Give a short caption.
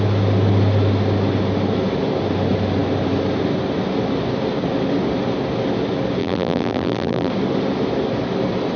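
Cabin noise inside an Embraer 190 taxiing, its CF34 turbofan engines at taxi power: a steady hum with several held tones.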